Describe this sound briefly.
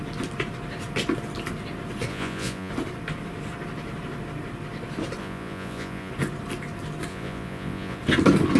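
A Pembroke Welsh corgi panting steadily, with scattered light clicks and taps and a faint steady hum underneath.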